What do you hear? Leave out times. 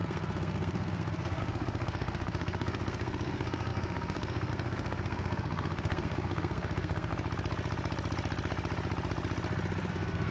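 Single-cylinder horizontal diesel engine of a two-wheel hand tractor running steadily under load, pulling the tractor's cage wheels and levelling board through a flooded rice paddy.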